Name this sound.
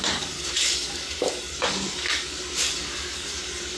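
spoon scooping sugar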